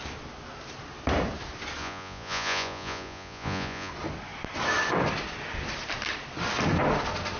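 Wooden bed base and rails being shoved and knocked into the lugs of the bed ends: irregular wood-on-wood knocks and scrapes. A sharp knock comes just over a second in, a short click midway, and the loudest knocks near the end.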